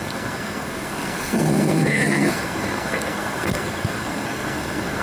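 A sleeping woman snoring once, a single snore about a second long about one and a half seconds in. A sharp click follows about two seconds later.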